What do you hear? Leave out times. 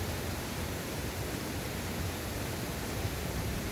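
Steady rush of water in a small, fast-flowing river, an even hiss with no change throughout.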